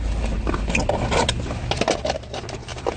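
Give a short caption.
Eating sounds: a utensil clicking and scraping in a clear plastic cup, with chewing.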